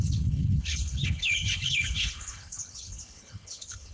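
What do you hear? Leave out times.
Small birds calling faintly.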